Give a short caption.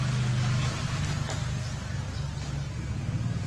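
A steady low mechanical hum.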